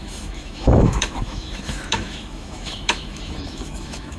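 Handling noise: a dull thump about a second in, then a few sharp clicks about a second apart.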